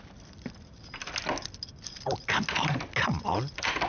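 A large ring of metal keys jangling and clinking as they are fumbled at a door lock: a run of quick rattling clinks that starts about a second in and gets busier in the second half.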